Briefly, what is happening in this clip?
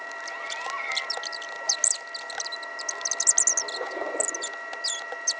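Paper sticker sheet and its backing crinkling and crackling in quick, irregular little crackles as stickers are peeled off by hand, over a faint steady high whine.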